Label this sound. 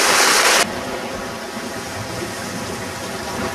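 sea water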